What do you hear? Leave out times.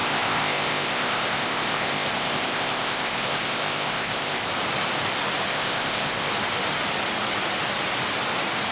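Loud, steady rush of a 100-foot waterfall pouring over rock.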